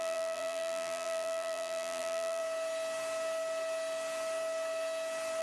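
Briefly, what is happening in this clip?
High-speed CNC milling spindle running a 6 mm DATRON single-flute ball end mill through a finishing pass on a metal part: a steady, high-pitched whine at one unchanging pitch over a faint hiss.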